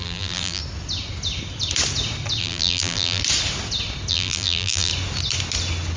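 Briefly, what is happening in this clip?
Dry twigs snapping and clicking sharply, one crack after another, as thin sticks are broken and stacked for a campfire. Behind them, runs of quick, high, repeated chirps come and go.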